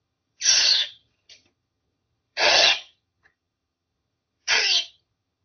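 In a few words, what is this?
balloon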